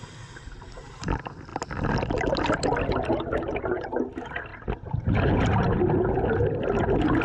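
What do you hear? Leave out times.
Scuba diver breathing through a regulator underwater.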